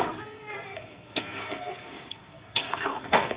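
Chicken and potatoes being stirred in a hot kadai: the stirring utensil scrapes through the meat and knocks against the pan about every second and a half.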